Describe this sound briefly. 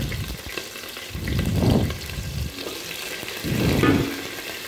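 Sliced onions and curry leaves frying in hot oil with mustard and fenugreek seeds.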